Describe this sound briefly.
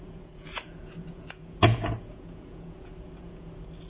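Scissors cutting craft material with a handful of short, separate snips and scrapes.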